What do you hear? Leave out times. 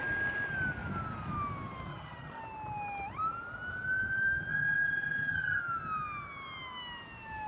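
An Essex-Windsor EMS response vehicle's siren sounding a wail as it approaches.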